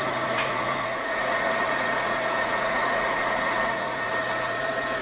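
Baby Lock Aventura II sewing machine's motor running the bobbin winder at a steady high speed: an even whirring hum with a steady whine. It stops suddenly with a click near the end.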